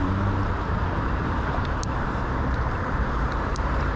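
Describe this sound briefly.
City road traffic: cars driving past in a steady rush of noise.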